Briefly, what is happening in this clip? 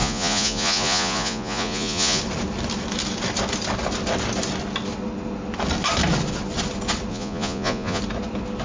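Scattered clinks, scrapes and rustles of camp cookware being handled.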